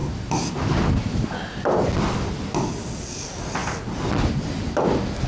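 Pen writing on an interactive whiteboard: a run of faint, irregular short scratches and taps as a word is written out stroke by stroke.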